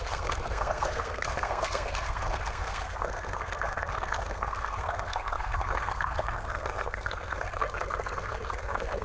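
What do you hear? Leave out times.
Shallow water running and trickling steadily over rock and gravel, with hands stirring and rubbing wet chromite gravel in it.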